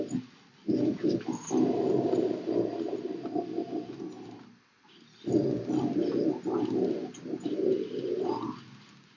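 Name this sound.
growling voice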